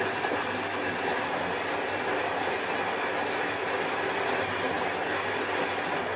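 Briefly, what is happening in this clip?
Gaggia Brera bean-to-cup espresso machine's built-in ceramic burr grinder grinding fresh beans for one full-strength espresso shot.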